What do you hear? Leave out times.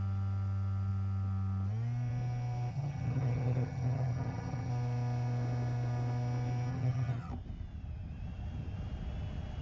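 Electric motor and propeller of an E-flite Opterra flying wing running at steady throttle, with a thin high whine above the steady prop tone.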